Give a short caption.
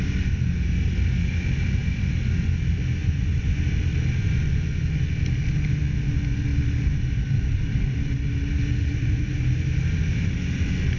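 Snowmobile engine running at speed along a trail, its pitch rising and falling with the throttle.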